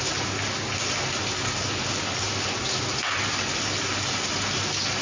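Food frying in hot oil in a pot on a gas stove, a steady crackling sizzle over a low hum. A sharp clink a little past halfway, a spatula striking the pot.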